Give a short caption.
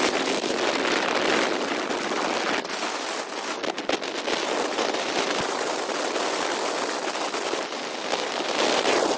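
A car driving through road tunnels: a loud, steady rushing noise of wind and road noise on the microphone, with a constant crackle.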